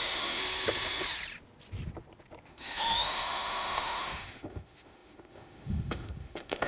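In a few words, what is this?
power screwdriver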